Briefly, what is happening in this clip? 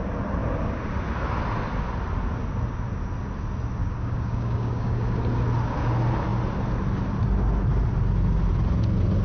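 Road traffic crossing a bridge overhead: a steady low rumble.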